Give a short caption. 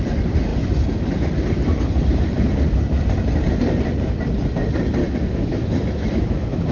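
Freight train cars rolling past close by: tank cars and boxcars rumbling along, their steel wheels clacking over the rail joints.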